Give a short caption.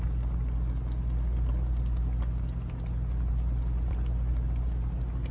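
Shrimp in coconut-milk sauce simmering in a pan, the sauce bubbling with many small light pops, over a steady low hum.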